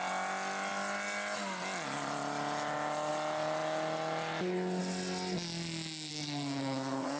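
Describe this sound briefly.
Rally car engines at full throttle, the pitch climbing through each gear and dropping sharply at the shifts.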